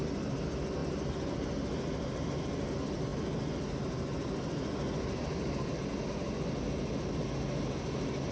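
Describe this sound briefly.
Helicopter in flight heard from inside the cabin: loud, steady engine and rotor noise with a constant low hum.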